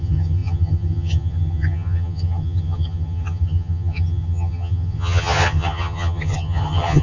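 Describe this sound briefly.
Macaques chewing and biting into corn on the cob, small crunching clicks scattered through, over a steady low rumble.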